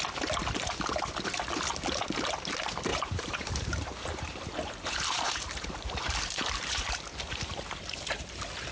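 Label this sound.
dog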